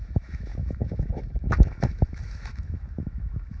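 Footsteps and rustling through dry grass and brush on a creek bank, with wind buffeting the microphone and handling knocks: a string of irregular knocks and rustles over a rough low rumble, the loudest knock about two seconds in.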